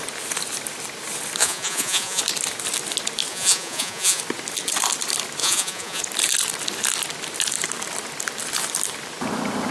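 Rottweiler × Rhodesian Ridgeback puppy chewing a plastic wrapper, with irregular crinkling and crackling. Near the end the sound cuts suddenly to steady outdoor background noise.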